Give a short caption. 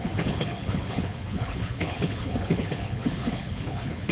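Long freight train of container wagons rolling past: a steady low rumble with the wheels clicking over the rail joints.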